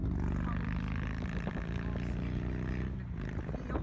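Car engine and road noise while driving at a steady speed: a steady engine hum that thins out about three seconds in, with a sharp click just before the end.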